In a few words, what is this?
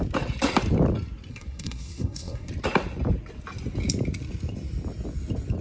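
spray paint can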